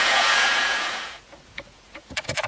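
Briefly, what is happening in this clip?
Hot air gun blowing steadily, heating a Plexiglas strip to soften it for bending.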